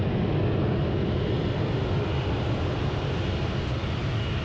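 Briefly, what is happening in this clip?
Aircraft engine noise, steady and loud, with no clear rise or fall.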